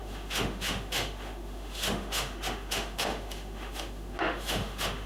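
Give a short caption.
Chef's knife slicing spring onions on a wooden chopping board.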